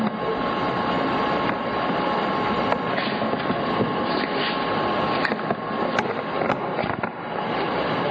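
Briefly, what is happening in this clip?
Steady rushing noise, like wind or distant traffic on a camcorder soundtrack.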